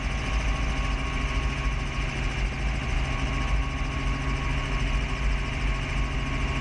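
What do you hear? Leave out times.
Helicopter in low, slow flight, heard from inside its open-doored cabin: loud, steady rotor and engine noise with wind rushing past the doorway.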